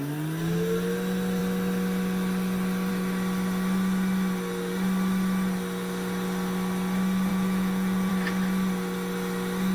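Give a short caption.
Engine of a Clarke 350 XP portable band sawmill running.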